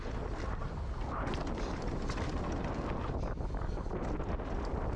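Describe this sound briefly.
Wind rushing on the camera microphone as a mountain bike is ridden fast down a dirt trail, with tyre rumble and frequent short clicks and rattles from the bike.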